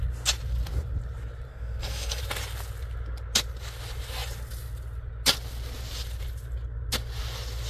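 Long-handled shovel chopping into and scraping through crusted snow and ice chunks: four sharp knocks a second or two apart, with crunching scrapes between them, over a low steady rumble.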